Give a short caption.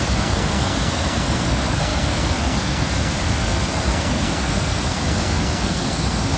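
Steady rush of river water pouring over a low curved weir into foaming white water.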